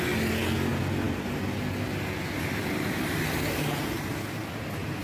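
Honda EP1000 portable generator's small petrol engine running at a steady speed, an even engine hum with no change in pitch.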